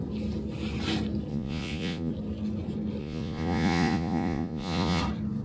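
Repeated rasping, scraping strokes, like a file or brush worked by hand, coming irregularly about once a second and loudest about three and a half seconds in, over a faint steady hum.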